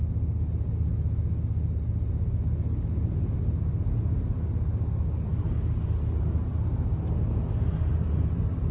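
Wind noise on the microphone: a steady, low rumble with a faint rise in hiss from about five to eight seconds in.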